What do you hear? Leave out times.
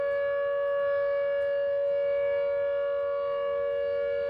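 Tornado warning siren, a civil-defense type, sounding a steady two-pitch alert tone. Its loudness swells and dips slightly.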